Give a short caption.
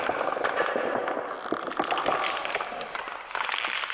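Dense crackling and crunching as bare feet press and work into a heap of white powder, swelling and easing in waves with scattered sharper snaps.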